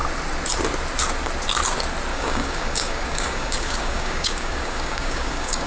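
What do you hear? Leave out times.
Close-miked chewing of a mouthful of pizza, with irregular crisp crunches and wet mouth clicks.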